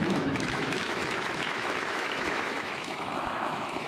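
Audience clapping: a dense, steady patter of many hands that holds at an even level throughout.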